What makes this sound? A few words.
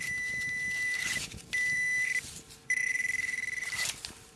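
pinpointer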